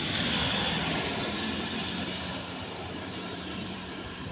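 A motor vehicle's engine running as it passes on a road, swelling about half a second in and then slowly fading.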